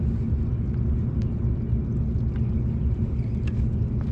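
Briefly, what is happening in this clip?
A steady low rumble throughout.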